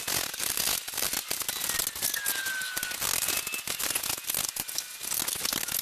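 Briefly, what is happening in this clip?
Workshop handling noise: hand tools and parts clicking and knocking irregularly as front forks are fitted to a motorcycle.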